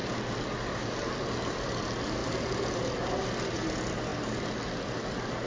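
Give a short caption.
Indistinct crowd chatter in a busy exhibition hall, with a steady low hum underneath.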